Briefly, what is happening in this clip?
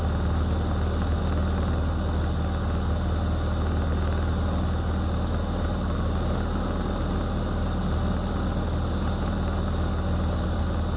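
Bushby Mustang II's piston engine and propeller running steadily in cruise flight, heard inside the cockpit: a loud, even low drone that holds constant power.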